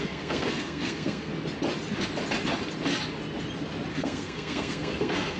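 Passenger train wheels clattering slowly over yard points and crossings as the train moves from one track to another: irregular, closely spaced clacks and knocks over a steady running rumble.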